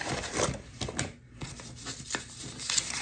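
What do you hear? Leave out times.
A stack of one-dollar bills rustling and crinkling as it is pulled out of a binder envelope and handled, with irregular short paper crackles and taps.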